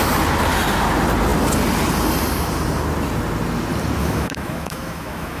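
Steady background traffic noise, with two sharp clicks about half a second apart near the end.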